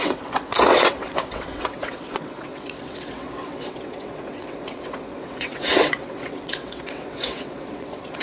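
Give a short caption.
Close-miked eating sounds of a person eating braised kimchi stew with pork back ribs.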